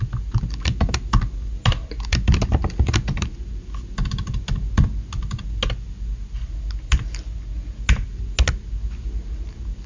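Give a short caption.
Computer keyboard being typed on: runs of soft, quick keystroke clicks with short pauses between them.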